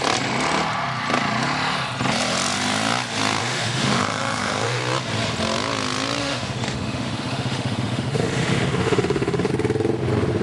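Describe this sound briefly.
Off-road enduro motorcycle engines revving hard on steep hill climbs, the pitch rising and falling with the throttle.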